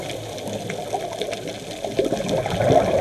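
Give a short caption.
Underwater sound of a scuba diver's breathing.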